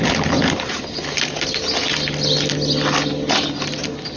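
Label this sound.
bird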